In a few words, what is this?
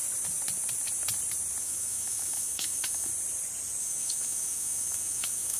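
insects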